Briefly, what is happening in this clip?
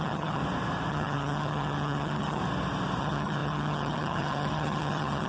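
Steady drone of a running vehicle engine with street traffic noise, a low even hum that does not change.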